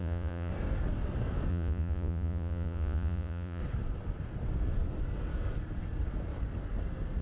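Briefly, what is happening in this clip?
Road and engine noise from a ride through city traffic.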